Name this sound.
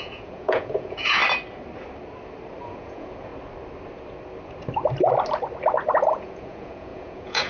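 bottle gurgling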